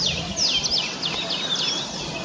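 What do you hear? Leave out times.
Small wild birds chirping and singing in a mixed chorus, with many short high chirps and trills overlapping.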